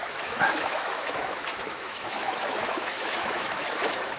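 Steady rushing of moving water, with a few faint clicks and one short knock about half a second in.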